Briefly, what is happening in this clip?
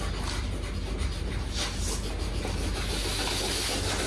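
Coloured pencils scratching on paper as several children colour, a steady run of quick small strokes.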